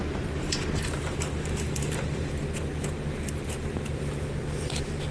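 Light clicks and taps of hands handling an opened LCD monitor's metal chassis and circuit-board connectors, with two sharper clicks about half a second in and near the end, over a steady low hum.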